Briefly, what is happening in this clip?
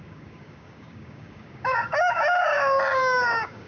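A Bangkok gamecock rooster clucking in short scattered groups.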